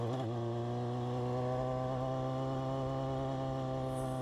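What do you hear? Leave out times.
Kawasaki Ninja ZX-6R 636's inline-four engine running steadily under way.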